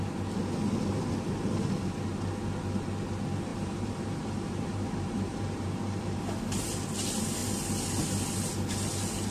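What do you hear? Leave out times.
Steady hum of an induction cooktop heating a steel pot of water.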